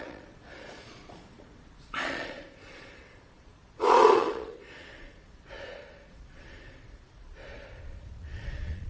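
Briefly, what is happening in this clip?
A man breathing hard and panting right after a set of 20 burpees, in quick repeated breaths.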